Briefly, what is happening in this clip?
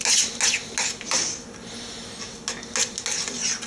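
Metal utensil scraping and clicking against a stainless steel skillet while stirring a thick white sauce. Scattered taps.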